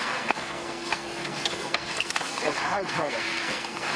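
Workshop ambience: a steady hum and hiss with scattered light clicks, and indistinct talk about three seconds in.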